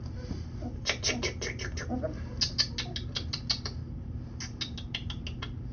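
Very young golden retriever puppies squeaking in three quick runs of short, high chirps as they tussle, starting about a second in, about two and a half seconds in, and about four and a half seconds in.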